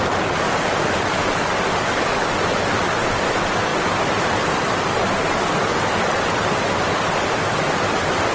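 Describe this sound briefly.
Waterfall pouring into a pool: a steady, even rush of falling water that does not change.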